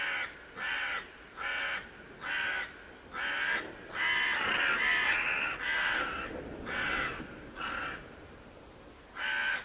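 Crows cawing, a harsh call about once a second, with several calls overlapping in the middle as if from more than one bird.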